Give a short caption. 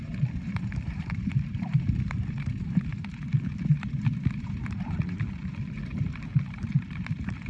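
Muffled underwater sound picked up by a submerged camera over a coral reef: a low rumble of moving water with many small clicks and crackles.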